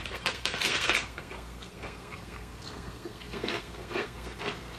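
Crunching of thin, crispy chocolate chip cookies being chewed: irregular crisp crackles, densest in the first second or so, with crinkling of the small plastic cookie pack as a hand reaches into it.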